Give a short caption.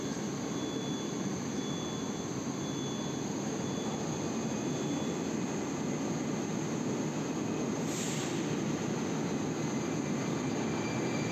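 Moscow Metro 81-760 'Oka' train running into the station and braking to a stop, with a steady heavy rumble.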